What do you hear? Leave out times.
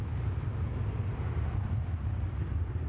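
Jet airliner engines heard as a steady, loud low rumble that barely changes.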